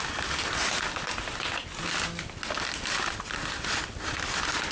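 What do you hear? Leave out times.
Duro brown paper bags crinkling and rustling as they are shifted and pulled about, irregular and continuous.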